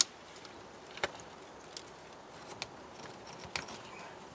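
Wire connectors clicking and rattling as they are handled and pushed together by hand: faint, with a handful of sharp clicks about a second apart.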